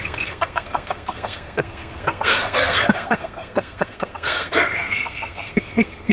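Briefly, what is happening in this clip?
Silkie chicken clucking, repeating short notes in quick runs.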